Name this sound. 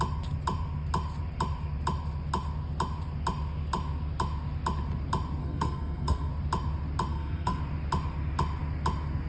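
metronome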